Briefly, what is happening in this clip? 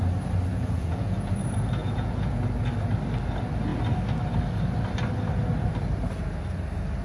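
Hitachi EX130 amphibious excavator's diesel engine running steadily under load, with a faint wavering whine and a few sharp clanks as the machine and its boom move.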